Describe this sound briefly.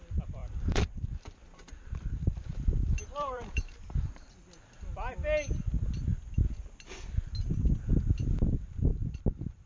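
Close handling noise from a rescuer and a Stokes litter being lowered on ropes down a rock face: uneven dull knocks and rustling.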